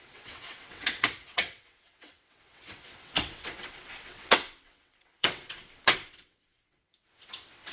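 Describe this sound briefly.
Plastic front grille of a 1998 Subaru Forester being handled and fitted back onto the car: a run of sharp clicks, knocks and rattles, with short pauses between them.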